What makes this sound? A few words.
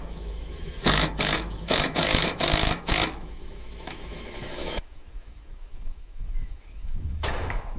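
impact driver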